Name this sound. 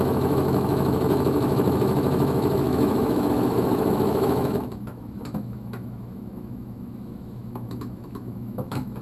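sewing machine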